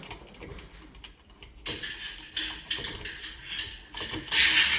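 Small metallic clicks and ticks as a hand screwdriver tightens a bolt into a T-nut on an aluminium extrusion frame, then a short rustling hiss near the end.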